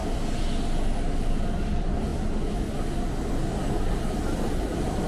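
Subway train running through a tunnel, heard from inside the passenger carriage: a steady, loud rumble and rush of wheels on rails.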